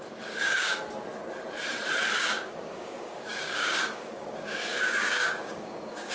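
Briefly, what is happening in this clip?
Wide-tooth comb raking through thick, dry natural hair.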